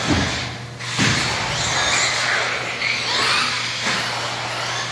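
Radio-controlled car driving on the track, its motor whining up and down in pitch as it speeds up and slows, with a knock about a second in, over a steady low hum.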